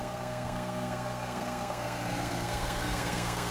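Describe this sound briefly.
Small motor scooter engine running steadily at low speed as it is ridden, growing gradually louder as it comes closer.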